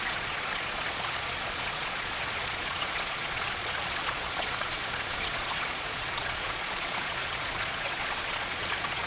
Soundscapes > Nature
Gentle creek, Therma, Ikaria, Greece
Gentle creek, flowing in Therma, Ikaria, Greece.
creek, relaxing, water, Gentle, stream, liquid, flowing, babbling, brook